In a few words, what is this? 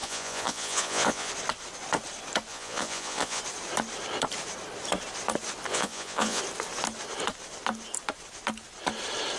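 hatchet chopping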